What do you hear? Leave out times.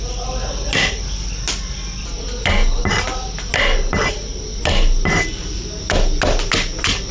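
Cleaver chopping ginger and scallion on a thick wooden chopping block.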